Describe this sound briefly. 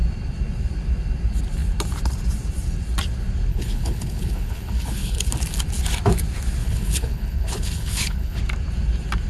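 Paper inserts and a booklet being handled and leafed through: scattered light rustles and clicks of paper, over a steady low background rumble.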